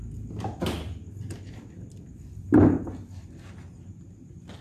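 Handling noise from a plastic motorcycle headlamp housing being picked up and moved on a workbench: a light clatter under a second in, then one dull knock a little under three seconds in, the loudest sound.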